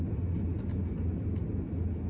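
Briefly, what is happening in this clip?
Steady low hum from an open refrigerated display cooler in a convenience store.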